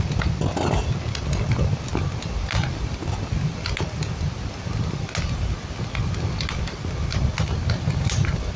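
Bonfire of dry twigs and brush crackling: irregular sharp pops and snaps, one of the loudest near the end, over a low steady rumble.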